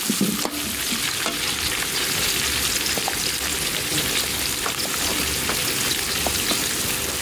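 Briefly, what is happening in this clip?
Chopped dried red chilies, onion and lemongrass frying in hot oil in a large aluminium wok, stirred with a metal spatula.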